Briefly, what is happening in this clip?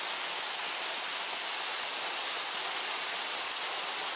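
A stream rushing and splashing over rocks, a steady, loud hiss of running water.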